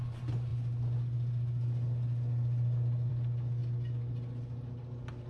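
Peterbilt semi truck's diesel engine idling steadily just after starting, a deep even hum. A short click about five seconds in.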